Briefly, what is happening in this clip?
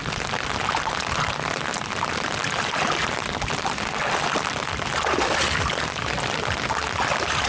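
Heavy rain falling on the open water of a flooded field: a dense hiss of countless drops with a fine crackling patter.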